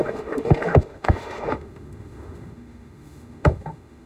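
Knocks and bumps of gear being handled in a kayak: a quick run of about four sharp knocks in the first two seconds, then one more near the end, over a faint low rumble.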